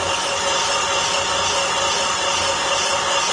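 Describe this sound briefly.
Milling machine spindle turning a boring head that bores out the worn bearing housing in a motorcycle mag wheel's hub, opening it up to take a repair sleeve: a steady machine hum with steady whining tones over a hiss.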